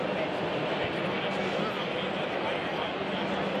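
Crowd babble in a large hall: many people talking at once, a steady wash of voices with no single speaker standing out.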